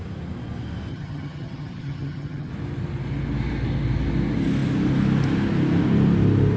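Low motor rumble that grows steadily louder through the second half and is loudest near the end.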